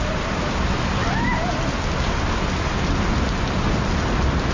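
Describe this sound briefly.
Heavy rain pouring down steadily.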